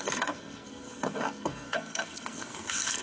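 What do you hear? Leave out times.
Rubber door weatherstrip of a 1999 Ford F-150 being pulled up off the door opening by hand: a series of irregular clicks and short rustling scrapes.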